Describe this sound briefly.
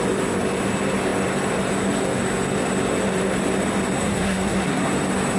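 SJ110 single-stage strand pelletizing line for recycled PE/PP running: a steady machine drone with a constant low hum.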